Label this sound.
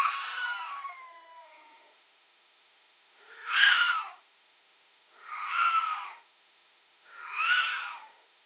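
cat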